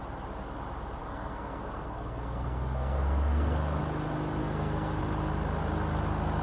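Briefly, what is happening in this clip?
Van's RV-10's six-cylinder Lycoming piston engine and propeller running at taxi power, heard from inside the cabin.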